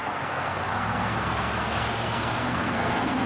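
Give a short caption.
Road traffic noise.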